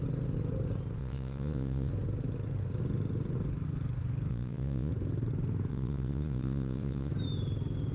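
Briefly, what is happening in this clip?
Motorcycle engine running steadily at low speed, with road and wind noise.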